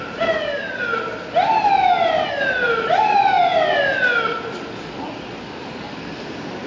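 Fire engine siren on an emergency response. It gives four short whoops, each sliding down in pitch over about a second; the last two jump up sharply first and are louder. It stops about four seconds in.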